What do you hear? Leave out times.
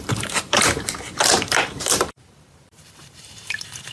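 Hands squishing and pressing very wet slime, making a dense, irregular run of sticky squelches, clicks and pops.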